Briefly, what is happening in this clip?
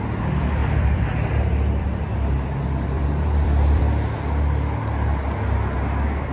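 City street traffic.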